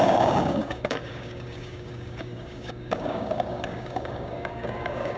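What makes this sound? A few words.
skateboard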